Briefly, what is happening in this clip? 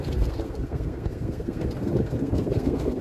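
Wind buffeting the microphone over the rumble of an open-roof safari vehicle driving on a dirt track.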